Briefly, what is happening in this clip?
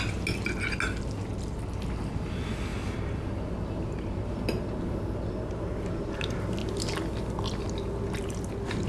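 Forks clinking and scraping on dinner plates during a meal, with quiet chewing.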